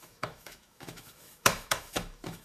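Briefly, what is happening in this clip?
Hands pressing, patting and stretching a soft flour-and-water dough on a wooden tabletop: scattered soft slaps and thuds, with a few sharper knocks on the wood.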